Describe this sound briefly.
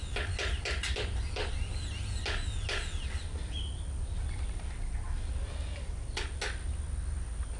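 A European starling pecking at a dog's food bowl: irregular sharp taps in quick clusters.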